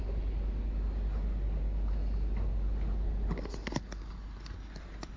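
Steady low wind rumble on the microphone. About three and a half seconds in it drops away, and a few sharp splashes and knocks follow as a carp is lowered into shallow water at the river's edge.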